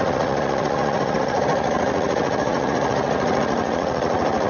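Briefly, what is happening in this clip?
Domestic sewing machine running steadily at speed while free-motion quilting, with the stitch length set to zero.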